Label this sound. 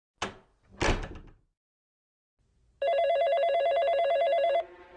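telephone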